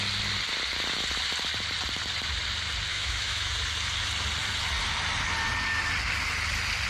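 Pigeon meat frying in a skillet over a wood fire: a steady, even sizzle, with a run of quick clicks and scrapes from the stirring utensil against the pan about a half to two and a half seconds in.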